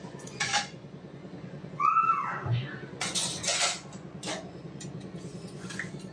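Kitchen dish handling: a plastic plate and spatula clinking and knocking as a sandwich is moved off a griddle and the plate is set down on a stone counter. A short squeak about two seconds in and a louder clatter a little after three seconds, over a steady low hum.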